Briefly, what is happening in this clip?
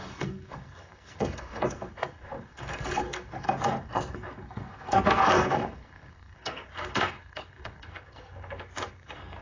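Scattered small clicks, taps and rattles of brass fuel-line fittings and hose being handled and pushed up through holes in the underside of a Jeep's steel body.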